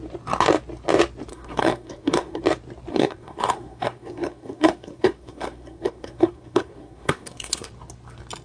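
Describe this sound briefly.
Close-up chewing and crunching of mouthfuls of a crumbly white block.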